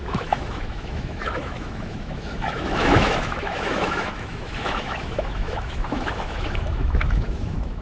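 Shallow seawater sloshing and splashing around a person wading, with the biggest wash about three seconds in. Wind rumbles on the microphone underneath.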